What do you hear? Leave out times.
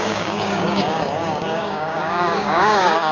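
Racing RC truck motors revving up and down in pitch again and again as the trucks accelerate and slow around the track.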